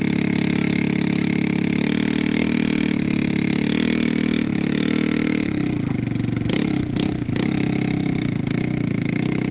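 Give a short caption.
Honda Foreman 500 ATV's single-cylinder four-stroke engine running just after a top-end rebuild, sounding crisp.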